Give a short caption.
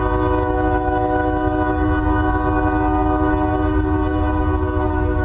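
Ferromex diesel locomotive's air horn held in one long, steady blast, several tones sounding together, over a low rumble.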